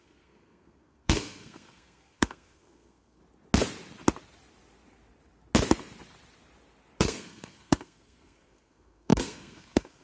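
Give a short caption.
A 136-shot 'Wonderful World' firework cake firing shot after shot.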